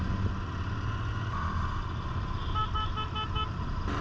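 Motorcycle engine and wind rumble while riding, with a quick run of about five short horn beeps a little under three seconds in.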